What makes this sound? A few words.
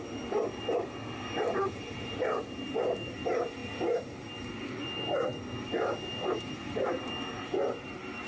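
dog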